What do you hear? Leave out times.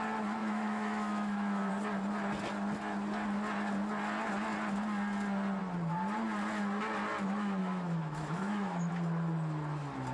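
Rally car's engine heard from inside the cockpit, run hard at high revs on a special stage.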